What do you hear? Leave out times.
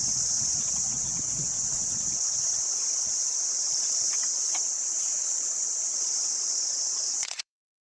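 Forest insects buzzing in a steady, high-pitched chorus.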